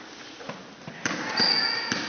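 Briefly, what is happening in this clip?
Basketball being dribbled on a wooden gym floor: sharp bounces at uneven spacing, ringing in the large hall.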